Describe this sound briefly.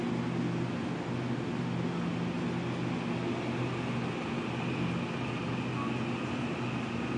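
TEMU2000 Puyuma tilting electric multiple unit pulling out of the station and running past, a steady low hum with faint whining tones that glide slowly in pitch as it gathers speed.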